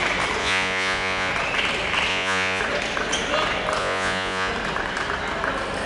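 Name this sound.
table tennis ball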